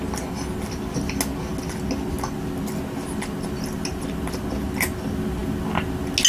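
A metal fork clicking lightly against a plate now and then, then a few louder clinks about six seconds in as the fork is set down on the plate.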